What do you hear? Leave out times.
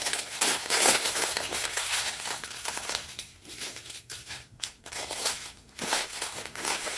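Small plastic bags of diamond painting drills crinkling and rustling as they are handled and sorted, in irregular handfuls with short pauses.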